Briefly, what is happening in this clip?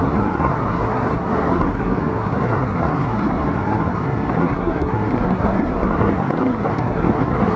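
Kawasaki Vulcan S parallel-twin engine pulling hard under acceleration from 40 mph.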